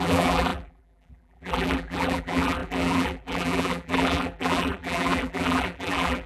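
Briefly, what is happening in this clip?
Cordless drill driving a wood hole saw through a carpeted wooden boat deck, run in bursts.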